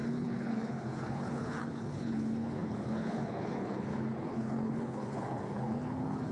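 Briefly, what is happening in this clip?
Several BriSCA F1 stock cars' V8 engines running loud and continuous around the oval. The pitch keeps rising and falling as the cars go round.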